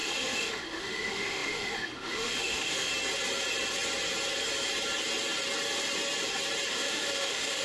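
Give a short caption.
Countertop blender motor running at high speed, puréeing boiled chiles, onion and garlic with water into a red sauce.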